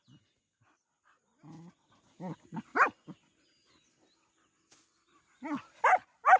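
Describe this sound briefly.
Dogs play-fighting: short, sharp, high barks and yelps in quick runs of three to five.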